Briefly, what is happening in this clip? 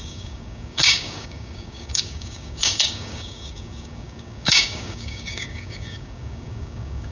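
Zero Tolerance 0470 flipper knife's blade flicked open and shut on its ball-bearing pivot: sharp metallic snaps as the blade swings open to its stop and the titanium frame lock engages, and as it is released and closed.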